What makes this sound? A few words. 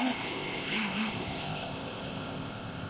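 nitro RC engine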